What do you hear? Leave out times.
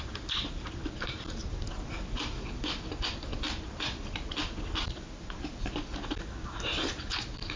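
A person chewing food close to the microphone, quietly.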